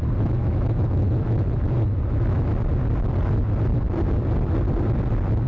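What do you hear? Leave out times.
Wind blowing across an outdoor camera microphone: a steady, loud low rumble with no bird calls.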